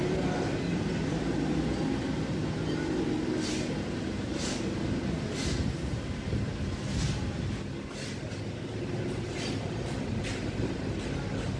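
Metal cutlery clinking and scraping on plates, a string of sharp clinks from about three and a half seconds in, over a steady low rumble.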